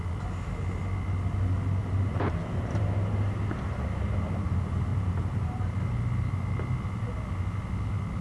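Low, steady outdoor rumble, with a single short click about two seconds in.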